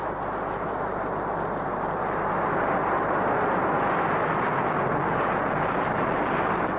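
Space rocket's engines at liftoff: a steady rushing noise that swells to its loudest about halfway through and fades away near the end.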